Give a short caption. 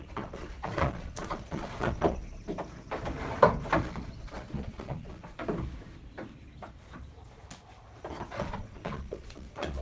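Small hooves of goat kids tapping and knocking on a wooden plank ramp: irregular, uneven footfalls on wood.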